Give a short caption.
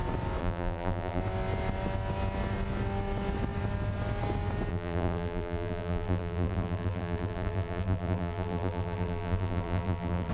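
A Spec Miata's four-cylinder engine heard from inside the cockpit, pulling at full throttle with its pitch climbing slowly.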